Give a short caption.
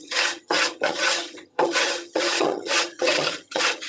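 Hands scraping and smoothing a loose sand bed laid as the base for floor tiles, in runs of short scraping strokes with pauses between them.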